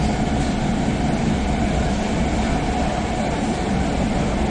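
Athens Metro Line 2 train running, heard from inside the carriage: a steady rumble of wheels and running gear with a low hum underneath.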